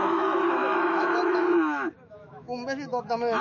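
A heifer mooing: one long, steady moo of about two seconds, then a second moo begins near the end.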